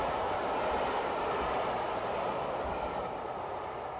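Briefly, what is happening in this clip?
Steam-hauled passenger train passing close by, drawn by a Bulleid West Country class locomotive.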